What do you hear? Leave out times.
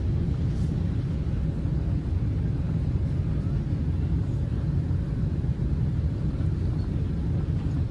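Steady low rumble of a Boeing 747-8 airliner in flight: engine and airflow noise heard from inside the passenger cabin.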